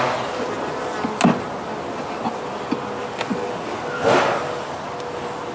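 A wooden hive frame is worked out of a nuc box with a metal hive tool: two short scraping rustles, and one sharp crack or knock just under one and a half seconds in, the loudest sound. Honey bees buzz faintly throughout.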